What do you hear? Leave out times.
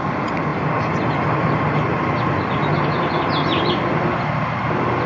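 Steady background hum and hiss.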